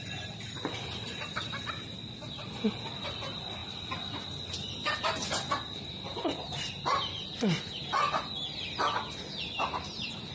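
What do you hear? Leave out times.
Short, scattered animal calls, several of them sliding down in pitch.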